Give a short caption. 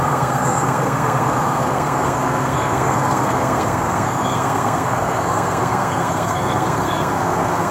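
GE AC6000CW diesel-electric locomotive's V16 engine running under load at a distance as it leads a loaded ore train, a steady low rumble. Insects chirp faintly over it.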